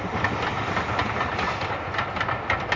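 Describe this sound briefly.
GWR 5600-class 0-6-2 tank engine No. 6619 working a passenger train past, growing louder as it approaches.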